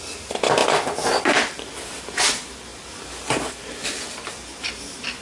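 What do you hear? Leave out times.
Plywood parts and hardware handled on a tabletop: scattered knocks and clicks as a threaded rod and a plastic knob are fitted into the wooden bracket.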